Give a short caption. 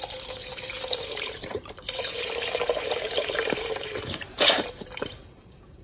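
Chicken broth poured from a carton into a pot of soup, splashing in three pours with short breaks between.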